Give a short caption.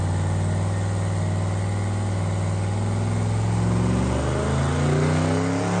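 Twin-turbo LS V8 of a Camaro drag car making a gentle low-boost pull on a chassis dyno. The engine runs hard under load at a fairly steady speed.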